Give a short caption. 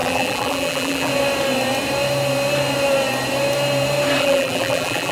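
Riccar Pizzazz canister vacuum running with its electric power head on carpet: a steady motor drone with a kind of whiny tone that wavers slightly.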